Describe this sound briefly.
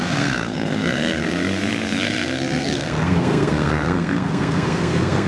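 Motocross bikes' engines revving as several bikes race past on the dirt track.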